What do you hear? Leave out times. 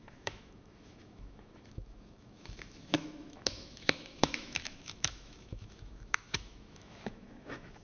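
Plastic lid of a tub of soft modelling clay being pried and peeled off by gloved hands.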